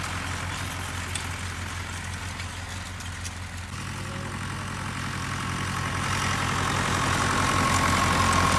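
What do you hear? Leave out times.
Vintage tractor engine running steadily while pulling a rotary tedder through mown hay.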